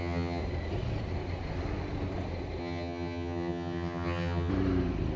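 Motorcycle engine running steadily at low road speed in traffic, with wind and road noise. A brief rise and fall in engine pitch comes about four seconds in.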